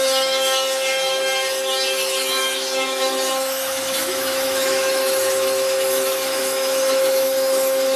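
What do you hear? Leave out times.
CNC router spindle with a two-insert Onsrud surfacing cutter running at 16,000 RPM and skimming the wooden spoilboard flat. It makes a steady high whine over the hiss of the cut.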